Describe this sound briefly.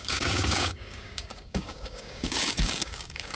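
Plastic-wrapped packs of Peeps marshmallow candy crinkling and rustling as they are handled, in two bursts.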